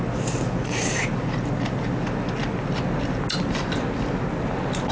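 Soft eating sounds from a mouthful of bingsu (Korean shaved-ice dessert with sweet red beans) taken off a wooden spoon: a couple of short slurping, breathy noises about a second in and a faint click later, over a steady background hiss.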